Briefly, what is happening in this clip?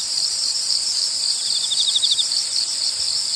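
Steady high-pitched chorus of singing insects, with short chirps breaking through now and then.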